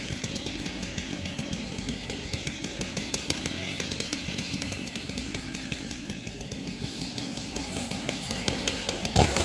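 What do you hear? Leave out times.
Two-stroke chainsaw idling with an even pulse.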